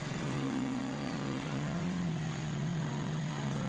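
Handheld tile vibrator running with a steady motor hum while pressed flat against a large wall tile. It is shaking the tile to bed it into the adhesive behind it.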